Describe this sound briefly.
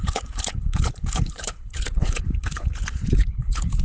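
A dog eating from a plastic tub.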